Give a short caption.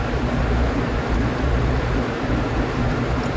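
Close-up chewing and mouth noises from eating pizza rolls, with a few faint ticks, over a steady low rumble of room noise.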